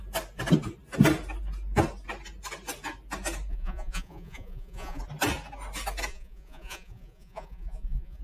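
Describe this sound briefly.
Small plastic toy stable doors being handled and pressed onto their hinge frames: irregular sharp plastic clicks and taps with light rubbing in between.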